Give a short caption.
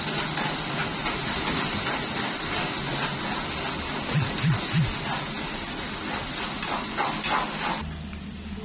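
Corn sizzling in a frying pan.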